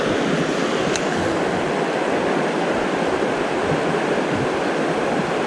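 Shallow creek water running steadily over gravel and rocks, a continuous rushing noise, with one sharp click about half a second in.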